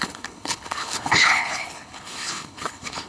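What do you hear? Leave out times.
Pages of a hardcover picture book being handled and turned: soft paper rustles and small taps.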